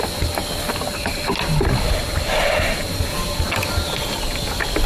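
Scattered light clicks and knocks, irregular, over a faint steady high-pitched tone, with a brief rustle about two and a half seconds in.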